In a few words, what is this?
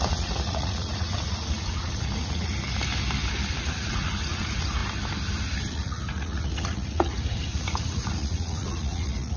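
pouring liquid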